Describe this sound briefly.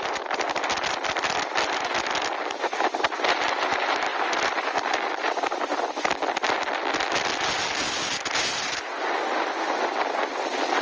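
Hurricane-force wind buffeting the microphone: a loud, crackling rush of noise.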